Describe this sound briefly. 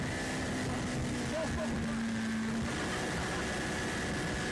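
Towing motorboat's engine running at speed under heavy wind and water noise.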